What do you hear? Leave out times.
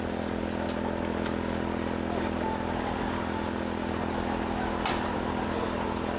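A small engine running at a steady speed with an unchanging note. A few sharp clicks cut across it.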